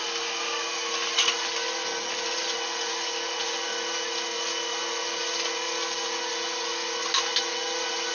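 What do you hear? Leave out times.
Aerosol spray paint can hissing steadily as paint is sprayed onto grille pieces, with a steady hum underneath and a few sharp clicks.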